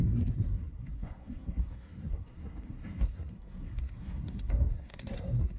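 Mountain bike being ridden fast over dirt singletrack: a steady low rumble of tyres on the ground and wind, broken by scattered sharp clicks and rattles from the bike.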